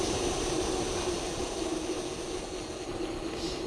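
Wind rushing over the microphone's furry windscreen as an e-bike rolls at about 60 km/h, a steady rush with a constant low hum running under it.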